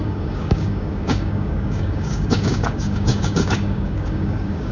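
Low room hum with a few soft clicks: a sharper one right at the start, single ones before and after the first second, and a run of faint ticks from about two and a half to four seconds in.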